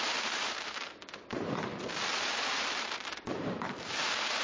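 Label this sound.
fireworks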